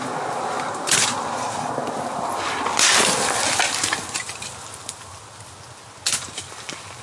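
A few sharp cracks or snaps at uneven intervals, the loudest about two and a half seconds in.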